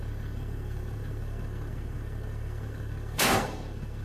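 Steady low hum of an idling engine, then about three and a half seconds in a single loud rifle shot at a feral camel that rings out and fades over about half a second.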